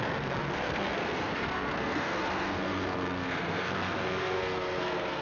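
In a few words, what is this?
aircraft engine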